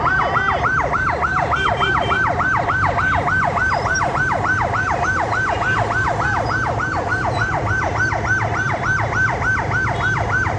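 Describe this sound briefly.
Fire truck siren on a fast yelp.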